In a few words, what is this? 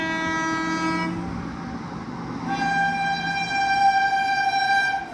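train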